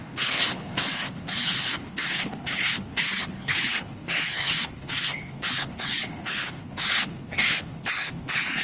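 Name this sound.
spray paint can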